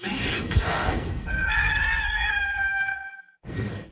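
A whoosh with a sharp hit about three-quarters of a second in, then a rooster crowing: one long held call that stops shortly before the end.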